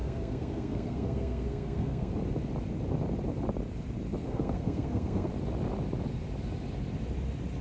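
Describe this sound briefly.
Car engines running, a steady low rumble with a few brief swells as engines rev.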